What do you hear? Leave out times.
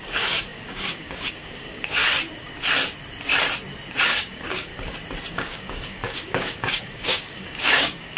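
Spatula spreading and smoothing putty through a tile-pattern stencil on cardboard.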